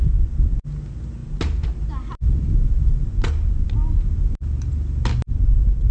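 A kick scooter clacking sharply on the asphalt as a rider lands tricks: four hard knocks about two seconds apart, over a steady low rumble.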